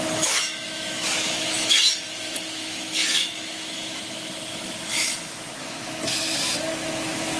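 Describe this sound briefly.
Metal-cutting machine trimming aluminium furniture-handle blanks: a steady motor hum throughout.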